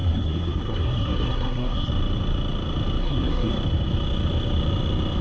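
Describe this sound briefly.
Husqvarna dirt bike engine running at a steady cruise, heard from the bike itself, with a low rumble underneath.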